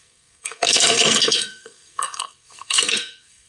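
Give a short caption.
Kitchen dishes and utensils clattering.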